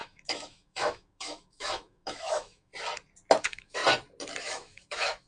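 Slotted metal spatula scraping and stirring ghee into roasted semolina in a metal kadhai, in rhythmic strokes about two a second. There are a few sharper clicks of the spatula against the pan about halfway through.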